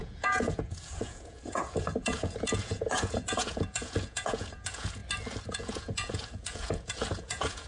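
A hand kneading and squeezing a wet mushroom, flour and water mixture in a stainless steel bowl: rhythmic squelching, about two to three squeezes a second, with a louder knock right at the start.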